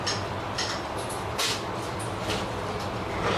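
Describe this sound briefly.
Iron tattoo trolley being assembled by hand: scattered metal clinks and knocks of screws, nuts and frame parts.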